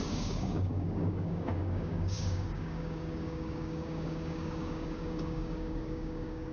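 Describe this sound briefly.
Autocar/McNeilus rear-end loader garbage truck running steadily at the curb, its engine and hydraulics giving a steady hum.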